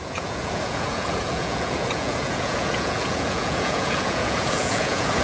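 Shallow mountain creek running over a rocky bed: a steady rush of water.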